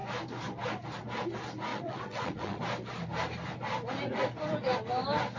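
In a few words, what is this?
hand saw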